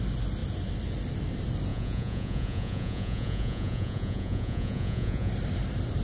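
Compressed-air automotive paint spray gun spraying, trigger held, giving a steady loud hiss of atomising air. The hiss cuts off suddenly at the very end as the trigger is released.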